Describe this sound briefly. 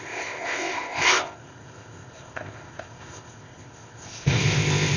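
A corded electric drill runs briefly, speeding up as it bores into a wooden board.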